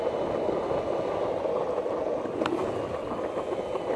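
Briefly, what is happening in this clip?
Boosted Board electric longboard's wheels rolling on asphalt, a steady rumble as the board is pushed and coasts with its drive out of action from a snapped belt.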